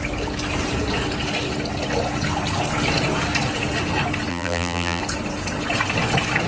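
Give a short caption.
Handheld shower sprayer running, water spraying steadily over a dog's wet coat and splashing into a concrete wash tub.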